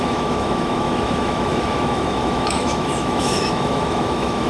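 Steady mechanical room hum, with a single light clink of a metal spoon against a ceramic bowl a little past halfway through.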